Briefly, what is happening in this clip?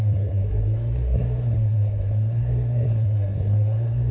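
Toyota GT86 drift car's engine idling loudly, heard from inside the cabin, its low drone rising and falling slowly and unevenly.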